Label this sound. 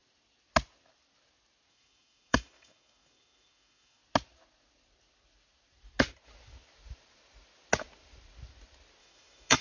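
tool strikes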